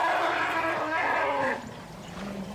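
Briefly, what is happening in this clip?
African elephant trumpeting.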